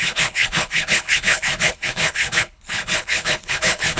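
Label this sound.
blade on wood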